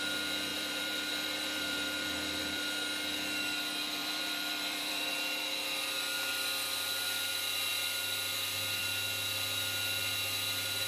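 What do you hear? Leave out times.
Doosan HP 5500 horizontal machining center's spindle running at speed, a steady whine of several tones over the machine's hum.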